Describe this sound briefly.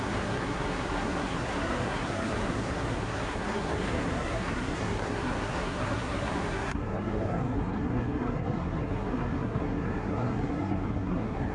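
Engine and propeller of a Z602 XL light aircraft running steadily on final approach, heard inside the cockpit.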